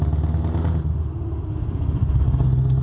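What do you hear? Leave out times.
Scania R580's 16.4-litre V8 diesel on an open-pipe exhaust, heard from inside the cab while driving. The note climbs under acceleration and drops back several times as the truck works through its gears.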